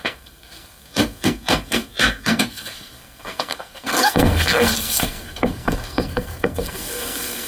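A cleaver chopping on a wooden board: a quick run of five sharp knocks about half a second in, then about a second of noisy scraping and a few lighter knocks.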